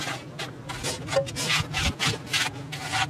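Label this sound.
wooden float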